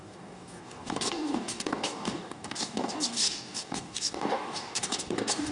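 Tennis rally: sharp racket-on-ball strikes starting about half a second in and coming back and forth roughly once a second, with tennis shoes squeaking and scuffing on the court between the shots.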